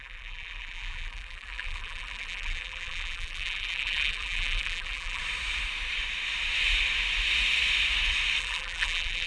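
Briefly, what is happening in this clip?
Skis sliding and scraping over packed snow, a steady hiss that swells and fades with speed, with wind buffeting the GoPro's microphone as a low rumble beneath.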